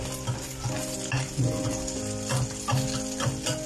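Egg and chicken chorizo sizzling as they fry in a frying pan, with a spatula scraping and tapping against the pan in irregular clicks.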